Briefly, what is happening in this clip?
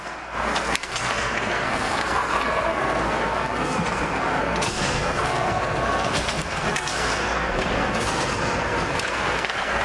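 Ice hockey game sound from the stands: skate blades scraping and carving on the ice, with sticks and puck clacking now and then and occasional shouted voices.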